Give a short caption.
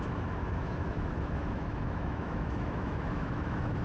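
Steady road-traffic noise.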